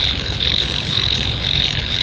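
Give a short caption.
A chorus of frogs calling after heavy rain.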